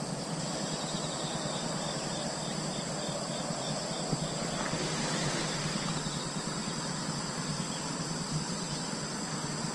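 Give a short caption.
Insects buzzing steadily, high-pitched, with a pulsing trill that comes and goes.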